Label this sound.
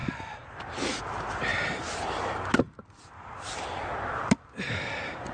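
axe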